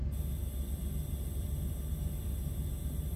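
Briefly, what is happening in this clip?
Compressed air hissing steadily out of a self-contained breathing apparatus's mask regulator while its bypass button is pressed gently, bleeding down the air cylinder.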